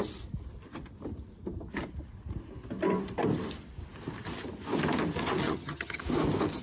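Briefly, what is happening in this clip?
Rustling and scraping of cut white pine boughs being pulled and moved around in a pickup truck bed, in irregular bursts with a few knocks.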